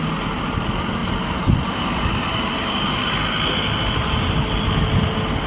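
Straw baling machine running steadily: an even low mechanical hum, with a faint high whine in the middle.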